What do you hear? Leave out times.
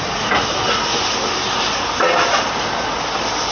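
Narrow-gauge steam locomotive hissing steam steadily, with three short knocks.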